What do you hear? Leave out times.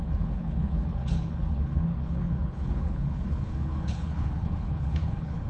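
Ski-Doo 850 E-TEC Turbo two-stroke twin snowmobile engine idling steadily.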